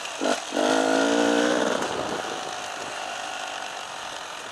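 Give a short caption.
Enduro motorcycle engine from the bike itself, revving up and falling back again and again as the throttle is opened and closed.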